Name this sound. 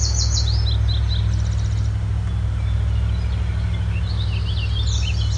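songbird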